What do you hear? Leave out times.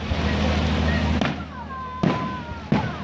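Fireworks display.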